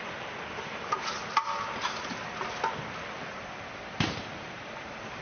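A few scattered knocks and thumps over steady background noise, the loudest one about four seconds in.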